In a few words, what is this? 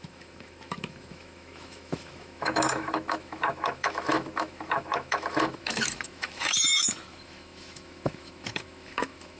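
log chain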